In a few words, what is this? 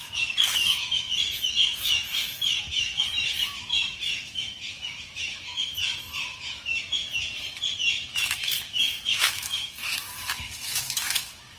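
animal call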